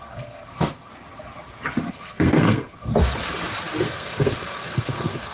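A brief clunk, then a kitchen faucet turned on, its water running in a steady hiss.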